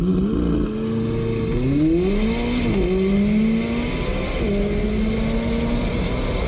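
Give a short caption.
McLaren 600LT's twin-turbo V8 held at high revs at a standstill, its note wavering.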